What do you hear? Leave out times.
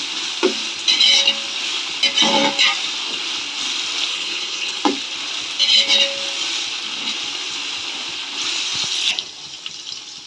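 Onions, green chillies, herbs and ginger-garlic paste sizzling in hot oil in a large aluminium pot, fried until the raw smell of the paste goes, while a metal spatula stirs and scrapes the pot several times.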